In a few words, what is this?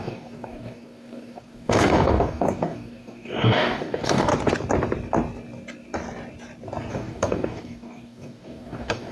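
plastic cabinet panels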